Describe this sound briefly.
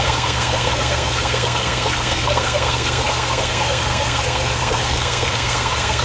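Koi pond waterfall trickling steadily into the pond.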